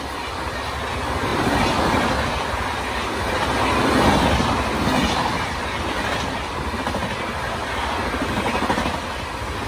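The LHB passenger coaches of the Bihar Sampark Kranti Express pass close by at speed: a continuous rush of wheels on rail that swells and eases in loudness.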